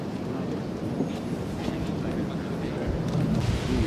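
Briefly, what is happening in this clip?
Indistinct murmur of several people talking at once.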